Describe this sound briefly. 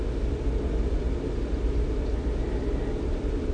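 Steady low room noise, a dull hum and hiss with no distinct events, with a few faint brief high chirps scattered through it.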